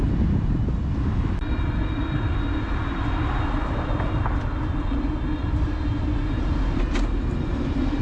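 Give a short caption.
Ride noise picked up by a bicycle-mounted camera: tyres rolling over paving and wind on the microphone.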